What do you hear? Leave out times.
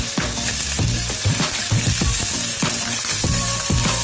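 Salmon steaks frying in hot oil in a frying pan: a dense sizzling hiss with many small crackling pops.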